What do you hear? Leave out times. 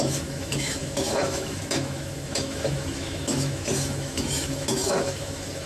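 A perforated metal spoon scraping and clinking against a steel kadai while stirring spice paste frying in oil, with a steady sizzle underneath. The clinks come irregularly in two busy stretches.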